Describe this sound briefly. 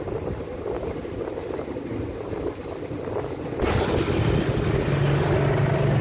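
Street ambience with motor traffic: a steady low rumble of passing vehicles.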